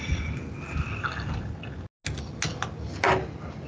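A handful of sharp clicks and knocks from a laptop keyboard being worked and handled, the loudest about three and a quarter seconds in, after a faint room murmur.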